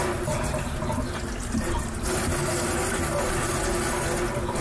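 Water running from a kitchen faucet into a stainless steel sink as hands are rinsed under the stream, a steady splashing hiss.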